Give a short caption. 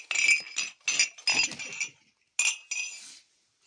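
Drinking glasses clinking as they are handled and set upside down in a plastic dish rack: a quick run of clinks.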